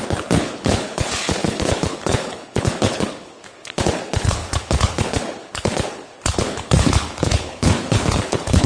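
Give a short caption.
Fireworks going off in quick succession: a dense string of bangs and crackles from bursting aerial shells, with a few short lulls.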